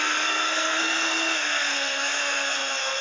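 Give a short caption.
A 600cc supersport racing motorcycle's engine heard onboard, running at high revs.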